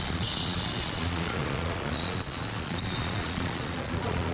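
Basketball play on a hardwood gym floor: sneakers squeak sharply several times while the ball is dribbled and players' feet patter across the court.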